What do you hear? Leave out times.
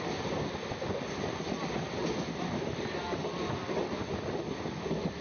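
Train running along the track, heard from aboard a coach: a steady, loud rumble and rattle of the wheels on the rails.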